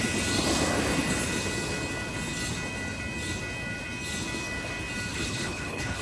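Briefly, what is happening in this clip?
Union Pacific intermodal train of double-stack container cars rolling past: a steady rumble and clatter of wheels on rail. A grade-crossing bell rings over it.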